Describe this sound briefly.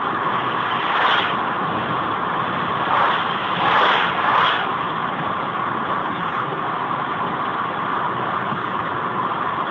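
Steady engine and tyre noise from inside a car cruising on a highway at about 75–85 km/h. Brief rushing swells come as oncoming trucks and cars pass, several times.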